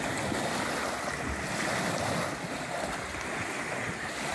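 Waves washing on a shore, a steady rushing noise.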